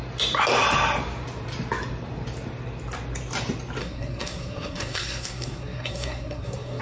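Eating sounds at a table. About half a second in, a knock and a short loud breathy exhale follow a swig from a drinks can; after that, light scattered clicks of chopsticks against a plastic bento tray, over a steady low hum.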